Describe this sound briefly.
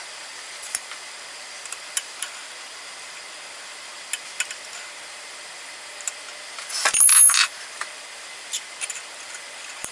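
Steel bearing parts clinking against each other and the spindle as they are handled and set on a lathe spindle during reassembly.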